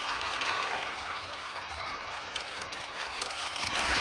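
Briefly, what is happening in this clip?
Motorised LEGO trains running on plastic LEGO track, a steady mechanical rattle of small wheels and motors.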